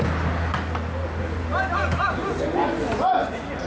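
Footballers' voices shouting short calls across an open pitch during play, with a steady low hum of wind or handling noise on the microphone. There is a brief sharp knock under a second in.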